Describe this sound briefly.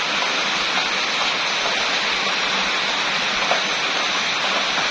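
Steady rain falling, an even hiss that does not change.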